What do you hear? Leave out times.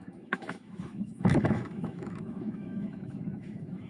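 Wheelchair rolling out of an elevator and across a smooth floor: a steady low rumble from the wheels, with a few sharp knocks.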